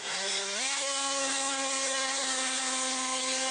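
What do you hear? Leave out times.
Small model-airplane engine run up to full throttle.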